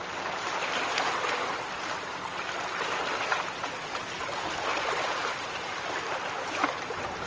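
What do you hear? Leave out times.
Water washing and lapping.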